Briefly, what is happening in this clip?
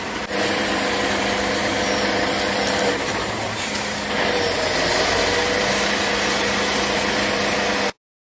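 Heavy fire-brigade crane truck's diesel engine running steadily under load as it winches the overturned LPG tanker upright, its pitch dipping and recovering briefly a couple of times.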